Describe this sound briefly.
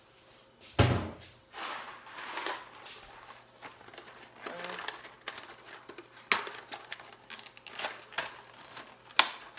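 Kitchen handling sounds.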